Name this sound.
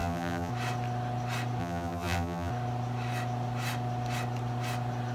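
breath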